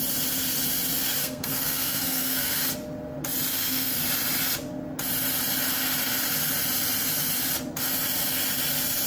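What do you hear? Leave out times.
Air-assist jet hissing steadily at the nozzle of a CO2 laser cutter's head as it cuts plywood. The hiss briefly drops out several times.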